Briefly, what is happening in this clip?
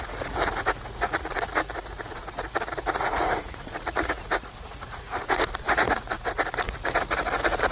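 Footsteps crunching over dry, cloddy farm soil, an irregular patter of short scratchy steps with rustling close to the microphone.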